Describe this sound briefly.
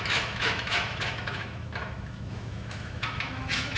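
Allen key turning a bolt in a plastic clamp on an aluminium frame rail.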